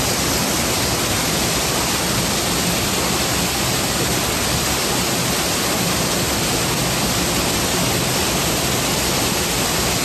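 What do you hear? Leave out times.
Steady, even hiss-like rushing noise with no distinct events.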